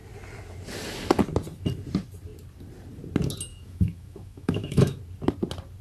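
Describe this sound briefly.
A cat clawing and biting at a dangled cord toy, heard as irregular scratching, rustling and sharp clicks.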